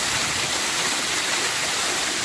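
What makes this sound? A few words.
fountain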